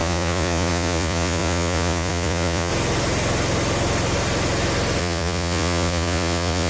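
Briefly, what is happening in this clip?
Small gasoline–LPG combo engine running steadily, driving a mini paddy (rice) huller, with the continuous hiss and rattle of grain passing through the huller.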